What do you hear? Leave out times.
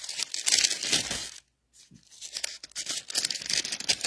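Thin Bible pages being turned and rustling, in three bursts.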